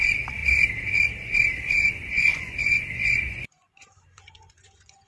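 Cricket chirping: a steady high trill pulsing about twice a second over a low rumble, which cuts off suddenly about three and a half seconds in.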